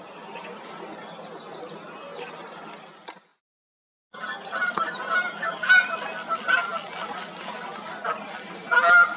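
Birds calling in the open: faint high birdsong at first, then, after the sound cuts out for about a second, louder repeated pitched calls, the loudest near the end.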